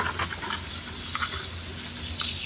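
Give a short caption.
Bath bomb fizzing faintly as it dissolves in a tub of water, with a few soft splashes from a hand moving through the water.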